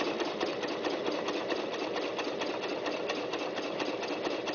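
Toyota Super Jeans J34 sewing machine running steadily at speed, its motor hum carrying a rapid, even clicking of needle strokes as it stitches upholstery fabric along a welt cord.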